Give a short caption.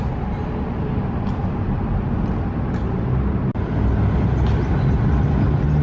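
Steady road traffic noise from a busy road: a continuous low rumble of engines and tyres, with the level shifting abruptly a few times.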